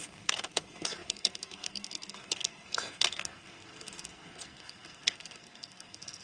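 Small metal parts clicking and clinking irregularly as the bolts, nuts and copper electrode pieces of a DIY battery-tab spot welder's electrode assembly are handled and screwed together by hand.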